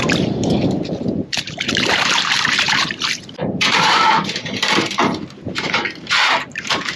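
Water sloshing and splashing in irregular bursts, as in a wet, water-filled field ditch.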